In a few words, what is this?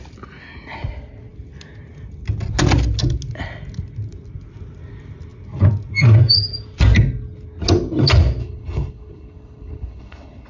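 firewood logs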